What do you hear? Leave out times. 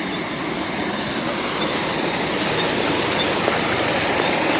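A steady rushing noise runs underneath a handful of sharp knocks, about four in all and spread apart, that fit snails being dropped into a plastic bucket.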